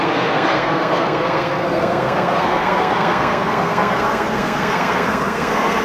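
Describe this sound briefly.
Airbus A330-300's twin jet engines at takeoff climb power as the airliner passes overhead and climbs away.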